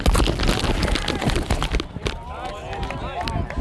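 Players' bodies and shoulder pads colliding in a pass-rush rep, picked up close on a body-worn mic as a dense clatter of knocks and rubbing for about two seconds, loudest near the start. Then several players shout over one another.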